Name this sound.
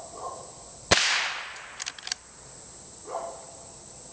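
rifle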